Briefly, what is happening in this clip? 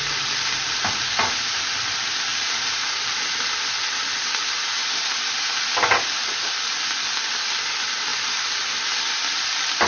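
Minced meat sizzling in oil in a non-stick frying pan, a steady hiss now that its cooking water has dried off. A few brief clicks come through it as spices are shaken in.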